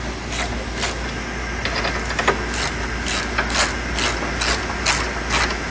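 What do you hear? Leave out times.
Hand ratchet with a 14 mm socket tightening a bolt.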